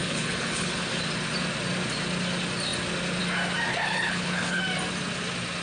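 A rooster crowing once, about three and a half seconds in, for around a second and a half, over a steady low hum from a car engine idling after its battery has been replaced.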